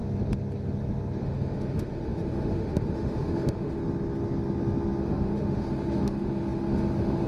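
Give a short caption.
Mercury outboard motor running steadily, driving a boat along under power.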